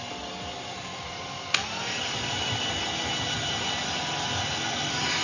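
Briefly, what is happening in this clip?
Hand-held hair dryer running with a steady blowing whine.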